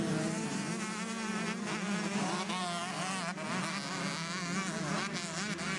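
Several motocross bikes revving hard under load, their engine notes overlapping and rising and falling repeatedly as the riders work the throttle and shift gears.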